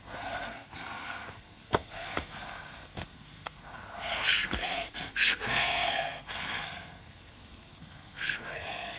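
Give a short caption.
A wounded man groaning and gasping in pain, his breathing ragged.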